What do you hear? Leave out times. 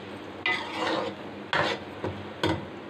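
Steel ladle scraping and knocking against a steel wok, stirring onions and garlic frying in oil, in about ten irregular strokes. A faint steady sizzle runs underneath.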